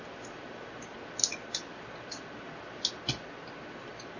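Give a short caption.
Scattered small clicks and ticks of screws being backed out with a screwdriver and handled, as the cooler is unfastened from an EVGA RTX 3070 Ti FTW3 graphics card. The clicks come a few at a time.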